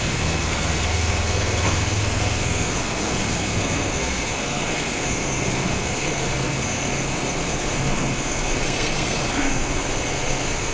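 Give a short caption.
Steady room tone: an even hiss with a low hum underneath, unchanging throughout.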